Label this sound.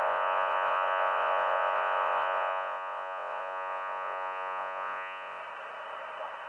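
radio receiver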